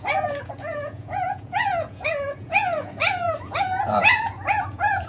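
Several young pit bull puppies whimpering and crying in short, high calls that fall in pitch, two or three a second and overlapping.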